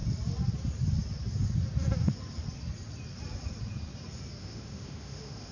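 Insects chirping high and steadily in a pulsing rhythm of about three pulses a second, pausing now and then. A low rumble underneath is the loudest thing at first and stops with a click a little over two seconds in.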